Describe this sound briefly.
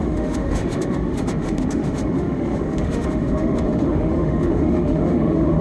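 Cabin noise of a Boeing 737-700 taxiing: the steady rumble of its CFM56-7B engines and the aircraft rolling, heard from a window seat.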